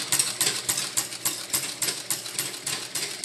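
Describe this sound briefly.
Adler heavy-duty cylinder-arm double-feed sewing machine, geared down with a speed reducer, stitching through layered leather scraps.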